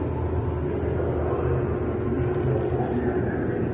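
Steady low rumble of background room noise in a large exhibit hall, with a faint steady hum.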